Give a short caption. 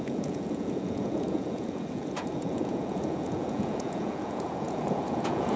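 Thunderstorm rain falling.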